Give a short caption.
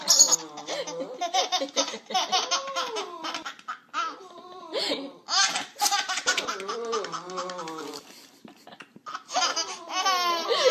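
A baby laughing in repeated bouts of rapid, high laughter, with short pauses between the bouts.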